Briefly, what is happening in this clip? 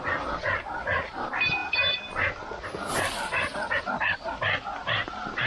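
A bird dog panting in quick, rhythmic breaths as it works through undergrowth.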